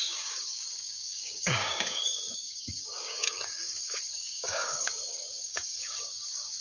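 Steady high-pitched drone of an insect chorus, crickets or cicadas, with a few brief louder sounds, the loudest about one and a half seconds in.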